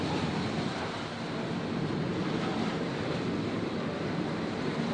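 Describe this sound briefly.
River ferry under way: a steady rush of water and wind noise on the microphone, with a low engine hum beneath.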